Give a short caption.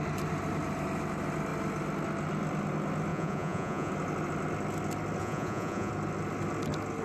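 Excavator's diesel engine running steadily while it digs and dumps dirt, with a higher whining tone that comes and goes several times.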